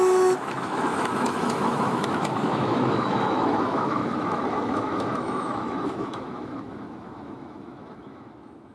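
Miniature-railway battery-electric locomotive (a Planet 4-wheeler) pulling one carriage: its horn gives a steady toot that cuts off under half a second in, then its wheels rumble and click over the rail joints as it passes and fades away.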